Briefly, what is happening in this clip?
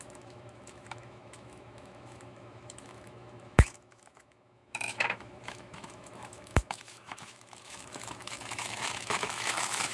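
Plastic shrink wrap being slit and stripped off a DVD case.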